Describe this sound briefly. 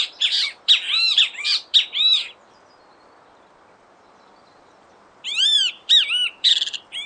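Great kiskadee calling.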